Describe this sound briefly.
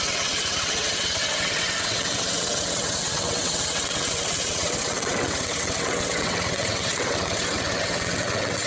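Homemade circular saw bench ripping a dry acacia log lengthwise, the blade running loud and steady through the wood.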